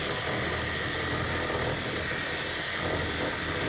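A high-speed electric power-tool motor finishing a quick rising whine as it spins up, then running steadily at full speed with a low hum underneath.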